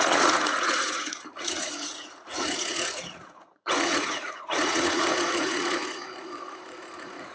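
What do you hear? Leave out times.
Small electric food chopper mincing garlic.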